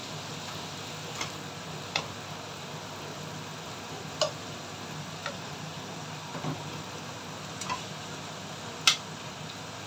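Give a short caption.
Diced bacon frying in oil in a wok, a faint steady sizzle broken by about ten scattered sharp clicks as it is stirred with a spatula.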